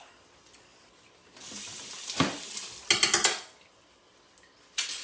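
Kitchen clatter of utensils and dishes: a rushing hiss lasting about a second and a half with a sharp knock in it, then a quick run of clinks, and another short clatter near the end.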